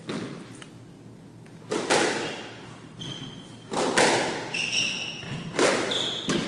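Squash rally: the ball is struck hard by the rackets and hits the court walls about five times, each strike ringing briefly in the court. Short high squeaks from the players' shoes on the wooden floor come between the strikes.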